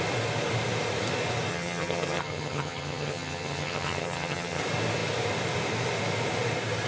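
A fan running steadily, with a low hum under it. The noise drops suddenly about two and a half seconds in and creeps back up.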